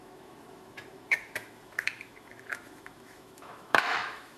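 Small clicks and taps of a hard gel pot being handled on a table, then a louder knock about four seconds in as it is set down.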